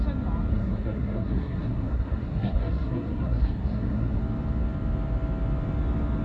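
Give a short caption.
Airbus A320 cabin noise during the climb after takeoff: a steady low rumble of engines and airflow with a few steady engine tones.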